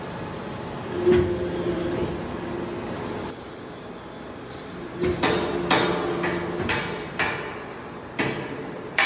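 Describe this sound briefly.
Sectional spiral flight making machine forming steel discs into helical flight blades.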